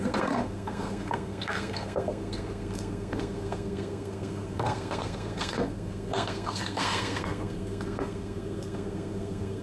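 Red plastic print tongs clicking and knocking against plastic developing trays as a sheet of photographic paper is dipped in and lifted out of developer and fixer, with small splashes and drips of liquid. A dozen or so sharp clicks come at irregular intervals over a faint steady hum.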